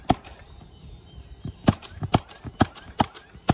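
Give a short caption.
Nails being driven into asphalt roof shingles as they are fastened down.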